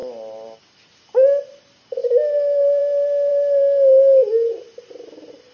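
A ringneck dove of the Indonesian puter pelung strain cooing. A short buzzy rolling note comes first, then a brief rising note, then one long, deep, steady coo held for about two seconds. The coo ends in a falling warble and trails off faintly.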